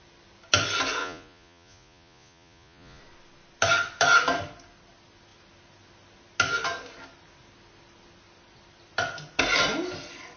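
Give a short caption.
A serving utensil scraping and clinking against a frying pan and a plate as gnocchi are scooped out and plated.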